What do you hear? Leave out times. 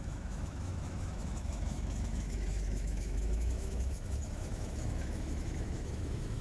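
Road traffic of trucks and other vehicles passing slowly on a hill, their engines running with a steady low rumble that swells and eases several times as vehicles go by.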